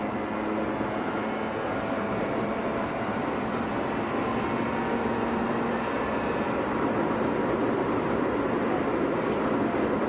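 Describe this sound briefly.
Keio 8000 series electric train heard from inside the car directly above its Hitachi GTO-VVVF inverter.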